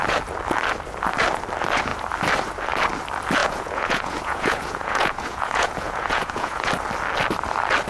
Plänterwald, Berlin - walk on snow
Berlin, Plänterwald, walk on snow, cold Sunday late afternoon
(Sony PCM D50)